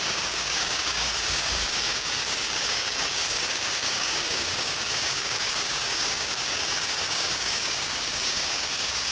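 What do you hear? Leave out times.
Steady rain falling on wet tiled paving and puddles, a constant even hiss.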